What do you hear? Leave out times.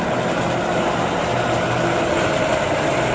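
John Deere 6195R tractor running as it pushes and spreads chopped maize across a silage clamp with its front and rear maize-levellers.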